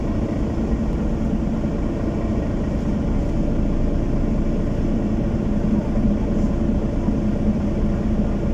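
City bus under way, heard from inside the passenger cabin: a steady low engine and rolling hum.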